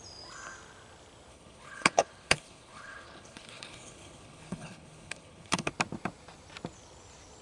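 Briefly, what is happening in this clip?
Spring woodland ambience.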